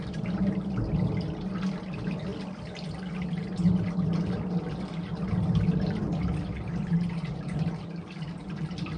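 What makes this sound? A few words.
culvert drain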